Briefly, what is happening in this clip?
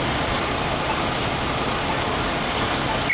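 Steady city street traffic: a continuous wash of passing cars and trucks.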